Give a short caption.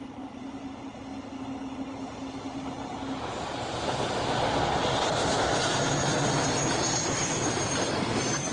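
Container freight train hauled by an EF210 electric locomotive passing close by on a curve: the level builds as it approaches.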